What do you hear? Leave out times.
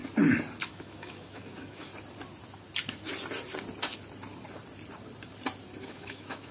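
Close-up eating sounds of a man eating fried rice with his hands.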